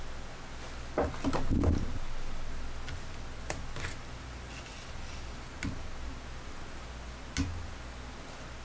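Ladle knocking and scraping against a metal hot-pot pan as beef tripe stew is stirred: a few scattered clicks and knocks, the strongest about one and a half seconds in, over a low steady hum.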